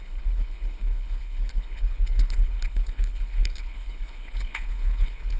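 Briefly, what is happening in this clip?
Wind buffeting the helmet camera's microphone during a mountain bike ride, a gusting low rumble.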